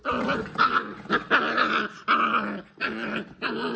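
An eight-week-old Belgian Malinois puppy growling in a quick series of short growls, about two a second.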